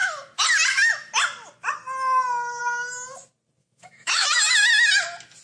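Husky puppy howling and whining: about five high-pitched calls whose pitch wavers, with one longer, steady howl about one and a half seconds in.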